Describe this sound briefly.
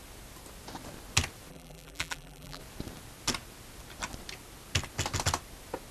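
Computer keyboard keys pressed in scattered single taps and short runs.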